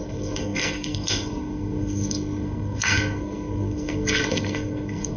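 Oracle cards being handled and laid down: a few soft clicks and taps, the sharpest about two and a half seconds in, over a faint steady hum.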